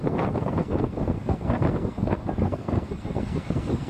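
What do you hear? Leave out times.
Wind buffeting the microphone in gusts on an open boat, over the wash of choppy sea and waves.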